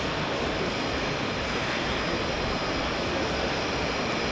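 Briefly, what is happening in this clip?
Steady noisy din of a busy exhibition hall.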